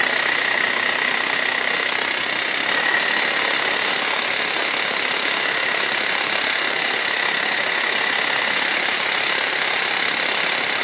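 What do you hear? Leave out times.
Handheld hydraulic rock drill hammering continuously into a reinforced concrete wall.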